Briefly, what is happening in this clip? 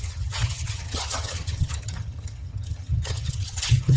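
Foil wrappers of 2022-23 Upper Deck Ice hockey card packs being torn open and crinkled while cards are handled, in several separate bursts of crackling.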